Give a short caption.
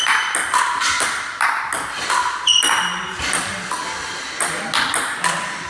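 Table tennis rallies: the celluloid-type plastic ball clicking off the table and the bats in quick alternation, echoing in a sports hall.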